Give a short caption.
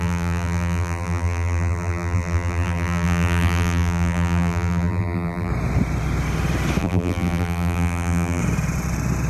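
Steady engine drone with rumbling road and wind noise from a vehicle moving along a road, as other traffic passes close by.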